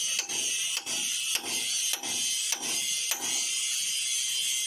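Hand hammer striking a steel drift pin in a steady run of about seven blows, roughly two a second, stopping a little past halfway. The pin is being driven into a cloth-packed bore, and each blow forces the tractor clutch bearing a little further out.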